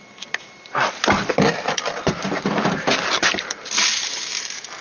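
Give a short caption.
Microwave oven running with a steady electrical hum, with a few sharp crackles as a floppy disk burns inside.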